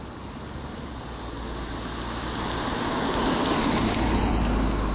Sound effects > Vehicles
tampere car8
automobile, vehicle, car